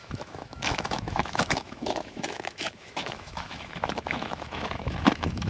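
Footsteps of two people crunching and scraping over icy, snow-dusted pavement, an irregular run of steps with one sharper crunch about five seconds in.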